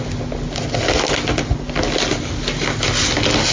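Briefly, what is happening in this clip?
Plastic bag of powdered laundry detergent crinkling as it is handled and tipped over a sponge to shake powder out, in several short bursts of crackle.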